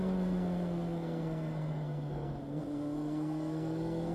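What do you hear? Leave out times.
Honda CB650R's inline-four engine running on the road. Its note holds, dips and rises again with the throttle.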